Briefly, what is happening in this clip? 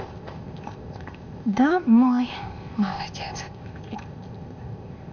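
Water dripping and splashing as a small aquarium net carrying a fish is lifted from a glass fishbowl and dipped into a home aquarium.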